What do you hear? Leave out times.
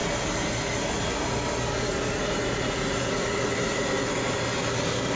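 Handheld hair dryer blowing steadily as it dries a husky puppy's wet coat.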